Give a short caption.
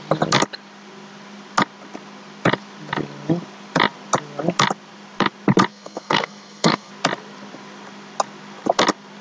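Computer keyboard typing: sharp, uneven keystroke clicks, some single and some in quick runs, over a faint steady low hum.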